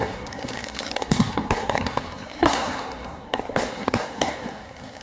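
Aerial fireworks going off in an irregular run of sharp bangs, about ten in all. The loudest comes about halfway through and is followed by a crackling hiss.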